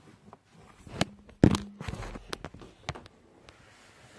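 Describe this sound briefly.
A few knocks and thuds with light rustling between them as things are handled and shifted about.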